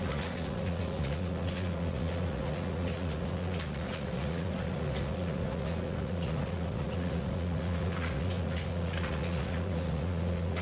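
Steady low mechanical hum with a thin higher tone over it, with faint rustles and ticks of paper pages being leafed through now and then.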